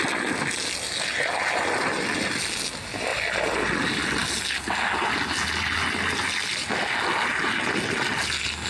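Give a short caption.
Liquid anti-termite chemical spraying from a hose lance and spattering onto bare soil, an uneven hiss that swells and fades.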